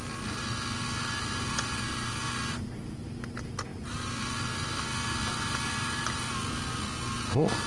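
Small DC motor of a line-following car kit running. It stops for about a second around two and a half seconds in, then starts again. Near the end there is a brief, loud pitched squeak.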